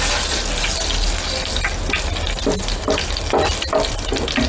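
Hot oil sizzling in a small enamel pan as dried chiles de árbol and a garlic clove fry, with scattered sharp crackles and a metal spoon stirring against the pan.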